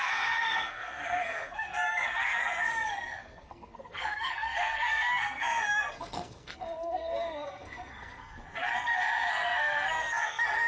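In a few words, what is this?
rooster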